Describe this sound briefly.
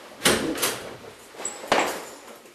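A metal-handled restroom door being opened.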